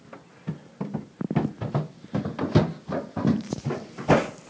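Footsteps climbing carpeted stairs: a run of irregular soft thuds, a few a second.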